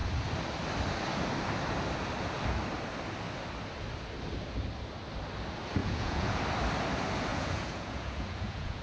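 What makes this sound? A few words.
surf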